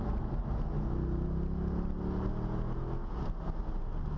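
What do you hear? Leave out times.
A C5 Corvette's V8 engine heard from inside the cabin while it is driven hard on a race track. The revs climb several times under acceleration and drop back in between, over a steady rumble of road and wind noise.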